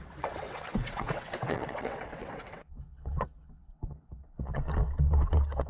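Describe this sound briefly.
A landing net dipped in lake water, with water sloshing and splashing around it and knocks and heavy thumps from handling the net, as a hooked sockeye salmon is led toward it. Before that comes a steady hiss of wind and water, which cuts off suddenly.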